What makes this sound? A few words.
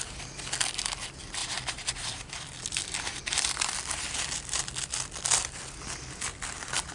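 paper towel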